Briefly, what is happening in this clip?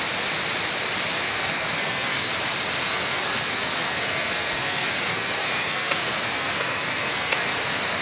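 Floodwater of a typhoon-swollen river rushing past a concrete dam wall and out of its outlet gate: a loud, steady rush of turbulent water.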